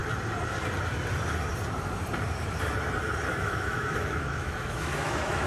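Dark-ride vehicle moving through the ride, a loud, steady low rumble.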